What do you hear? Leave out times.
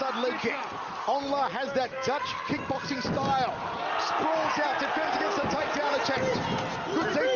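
Voices shouting from ringside, over the sharp slaps and thuds of punches and kicks landing and feet on the mat during an MMA bout.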